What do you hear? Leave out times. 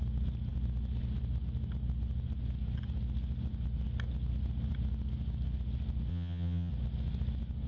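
Steady low drone of a passing tour boat's engine, with wind buffeting the microphone.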